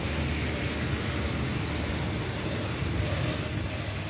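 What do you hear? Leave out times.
Express train's passenger coaches rolling slowly alongside the platform and braking to a stop. A steady high-pitched squeal comes from the wheels.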